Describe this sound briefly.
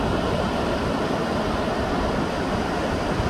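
Ocean surf rushing steadily on the shore, a continuous even roar with no single wave standing out, and a flickering low rumble underneath.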